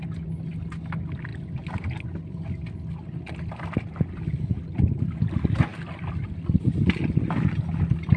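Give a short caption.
The fishing boat's motor humming steadily while a wet gill net is hauled aboard by hand.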